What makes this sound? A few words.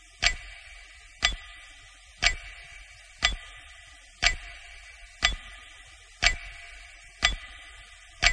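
clock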